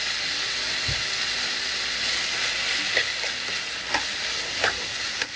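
Chicken breast stir-frying in a hot pan: a steady sizzle, with the spatula clacking and scraping against the pan several times in the second half.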